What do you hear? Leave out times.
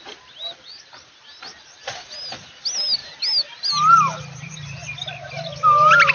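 Common babbler nestlings begging at the nest: many short, faint, high chirps in quick succession.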